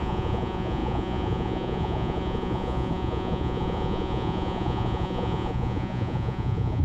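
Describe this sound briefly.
Quad bike engine running steadily under way, its pitch rising and falling a little with the throttle and easing off briefly several times.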